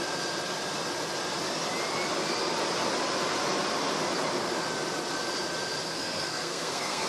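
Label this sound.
car engine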